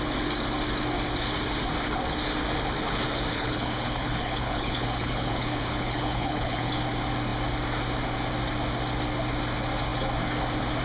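Water running steadily into a home-built acrylic sump as it fills for a leak test, with a steady low hum underneath.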